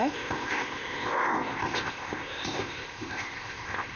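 A spatula stirring a thick mixture of greens in a wok, sizzling now that the water has cooked off, with scraping and a few sharp knocks of the spatula against the pan, the sharpest about two and a half seconds in.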